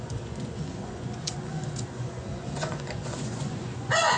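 A rooster crowing about four seconds in: one long, loud call that falls in pitch as it dies away. Before it, a few faint light clicks of a small hand tool on the phone's frame.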